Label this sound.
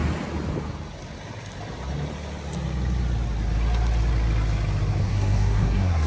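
SUV engine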